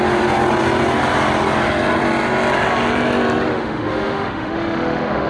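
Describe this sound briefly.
WISSOTA Midwest Modified dirt-track race cars' V8 engines running hard at racing speed, the sound swelling and easing as cars go by, with a few brief dips in loudness.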